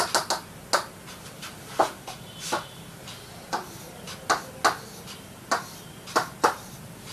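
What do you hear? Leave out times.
Pen stylus tapping and clicking on the glass of an interactive touchscreen board as a diagram is drawn. Separate sharp taps.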